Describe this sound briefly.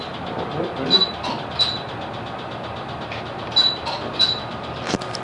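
Lutronic Spectra Q-switched Nd:YAG laser firing single pulses onto freckles on the skin.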